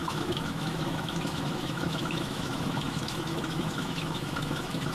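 Water from the emptied sink running down the drain pipe into the lift pump basin: a steady trickle with scattered faint drips.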